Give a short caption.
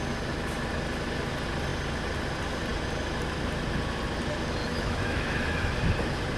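Steady road traffic on a city street, with heavy vehicles running, and one sharp click late on.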